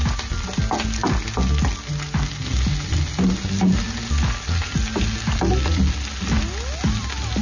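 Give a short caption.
Garlic, ginger and sliced onion sizzling in hot vegetable oil in a frying pan, with a steady hiss throughout. A spatula stirs and scrapes the pan, clicking against it now and then.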